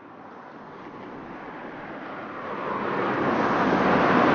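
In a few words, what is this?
traffic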